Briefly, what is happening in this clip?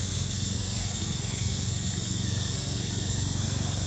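Steady, high-pitched insect chorus of crickets or cicadas, with a low steady hum underneath.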